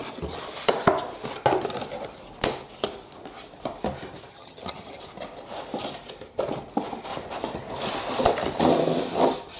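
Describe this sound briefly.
Cardboard toy box and insert being handled and pulled apart by hand, with black plastic fastening tabs being worked loose.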